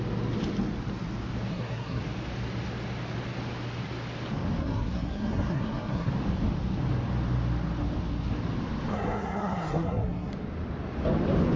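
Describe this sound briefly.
Creek water rushing over a small spillway and through shallow riffles.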